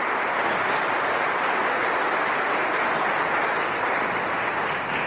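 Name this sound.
applause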